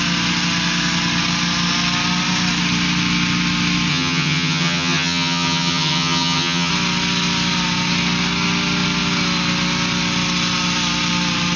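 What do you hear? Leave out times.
Two-stroke firefighting power saw running at high speed while cutting through a shingled roof to open a ventilation hole. Its pitch sags and recovers several times as the blade loads up in the cut.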